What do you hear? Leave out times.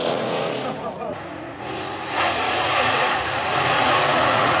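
Porsche 911 SC RS rally car's air-cooled flat-six accelerating hard, its revs climbing through the gears again and again.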